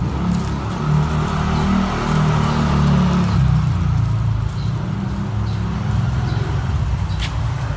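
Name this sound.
vehicle engine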